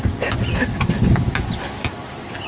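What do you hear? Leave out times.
A ball bouncing and being struck in a game: a string of about a dozen sharp thuds at irregular spacing.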